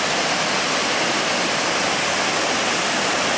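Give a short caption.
Water pouring over a concrete weir wall and crashing into the pool below: a steady, unbroken rush.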